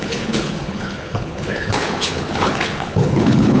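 Wrestlers drilling takedowns on gym mats: bare feet scuffing and bodies landing, heard as an irregular string of short slaps, scuffs and thuds.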